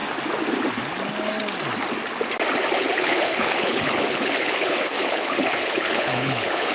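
Shallow stream water rushing and splashing through a bamboo slat fish-trap panel laid in the current. The rush grows louder about two and a half seconds in.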